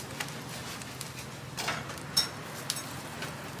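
Charcoal fire in a döner grill crackling, with scattered sharp pops and clicks over a steady low hum.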